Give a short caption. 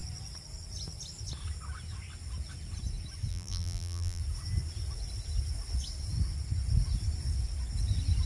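Outdoor ambience: a steady, finely pulsing high insect trill, a low rumble on the microphone, and a few short bird chirps scattered through.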